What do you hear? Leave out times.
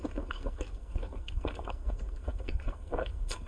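Close-miked eating of soft, cream-filled pastry balls with a crumbly topping: bites, chewing and many sharp, irregular wet mouth clicks and crackles, over a steady low rumble.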